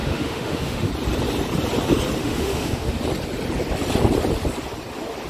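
Rough sea surf breaking and washing over a rocky shore: a continuous rush of churning water that swells and eases.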